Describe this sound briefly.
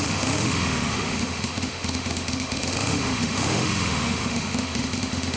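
2001 Harley-Davidson Sportster 883's air-cooled V-twin engine.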